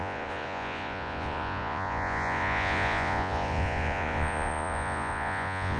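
Steady rushing engine noise that swells a little in the middle, with one thump near the end.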